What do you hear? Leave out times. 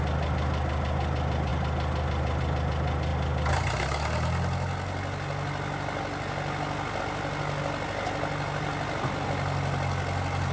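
Diesel engines of heavy earthmoving equipment, a dump truck and an old crawler loader, running steadily.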